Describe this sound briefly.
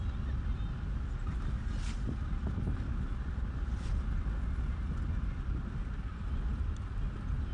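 Steady low rumble of a moving vehicle's engine and tyres on the road, heard from inside the vehicle through the windscreen.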